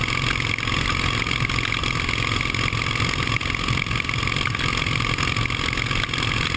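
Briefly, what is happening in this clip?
Vintage motorcycle engine running steadily at speed, heard from an onboard camera with wind rushing over it.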